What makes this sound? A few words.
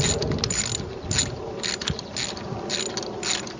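ratchet wrench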